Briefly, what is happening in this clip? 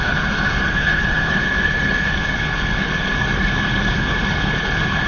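Cabin noise of a Eurocopter EC120 Colibri in cruise: its Turbomeca Arrius turbine and rotor running steadily, with a constant high whine over a low drone.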